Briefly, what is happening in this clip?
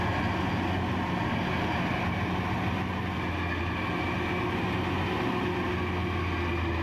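Kubota DC-93 combine harvester's diesel engine running steadily as the crawler machine works through deep mud, a continuous low drone with higher tones that waver slowly.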